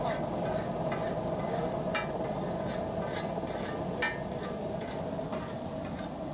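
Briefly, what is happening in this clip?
A metal spatula scraping and clacking on a large flat griddle as spicy onion-tomato masala for egg bhurji is stirred, chopped and pushed into a pile, over a steady sizzle of frying.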